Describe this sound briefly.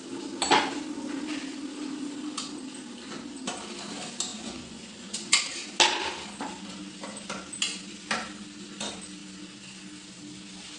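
Stainless-steel kitchen utensils and pots clinking and clattering.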